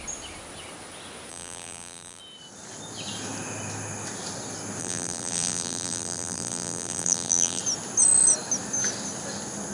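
Tropical forest ambience: a steady high-pitched hum of insects, with a quick run of short, high bird chirps a little past halfway.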